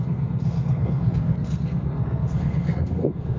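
Yamaha Bolt motorcycle's air-cooled V-twin engine idling with a steady low throb.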